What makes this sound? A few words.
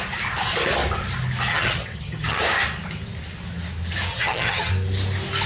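brush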